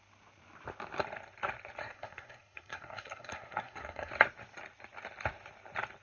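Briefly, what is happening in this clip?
Hands rummaging through a fabric makeup bag: makeup items clicking, clacking and rustling against each other.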